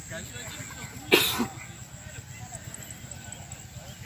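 A single loud cough close to the microphone, about one and a half seconds in, over a steady murmur of distant voices.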